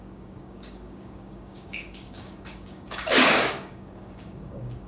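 A few faint clicks, then a single short, loud rush of noise about three seconds in, lasting under a second and tailing off.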